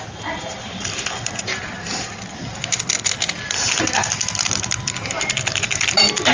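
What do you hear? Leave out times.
Small plastic condiment sachets being torn open and crinkled by hand.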